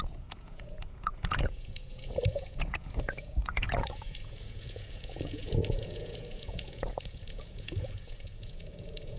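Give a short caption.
Underwater sound heard through a diver's camera housing: a steady muffled water hiss with scattered sharp clicks and knocks as a speared fish is handled on the spear and line.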